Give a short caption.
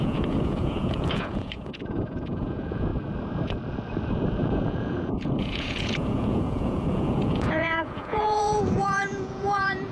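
First Great Western High Speed Train's Mk3 coaches rolling slowly past into the platform.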